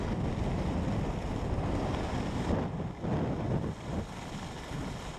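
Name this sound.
wind noise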